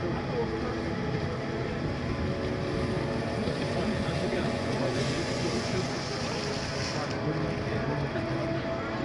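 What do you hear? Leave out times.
Monorail train running along its track, heard from inside the car: a steady hum and rumble at an even level.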